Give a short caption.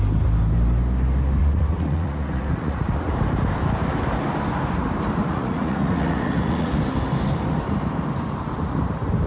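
City road traffic: motor vehicles running and passing.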